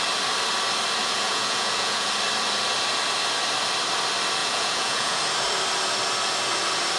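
Vacuum table's suction motor running steadily, a constant airy whine holding the shirt flat while the CNC pen draws.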